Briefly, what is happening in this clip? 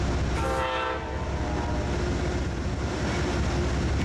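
Amtrak GE Genesis diesel-electric locomotive and its passenger cars passing close by at a station, with a loud steady rumble and repeated clicking from the wheels over the rail joints.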